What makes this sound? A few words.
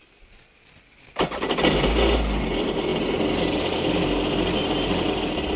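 jet ski engine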